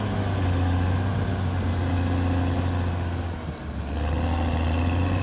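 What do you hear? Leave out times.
Diesel engine of a Caterpillar D6R XL crawler bulldozer running loud and steady.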